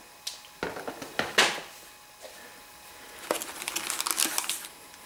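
A few handling knocks and rustles, then, from about three and a half seconds in, a plastic bag of game pieces crinkling as a hand picks it out of a plastic box insert.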